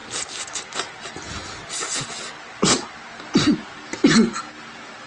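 A person's short coughs and throat-clearing, four of them in the second half, between soft clicks and scrapes of a fork on a plate of noodles.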